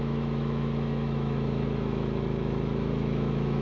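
Predator 9500 inverter generator's gasoline engine running at a steady, even pitch while powering electric space heaters in a load test.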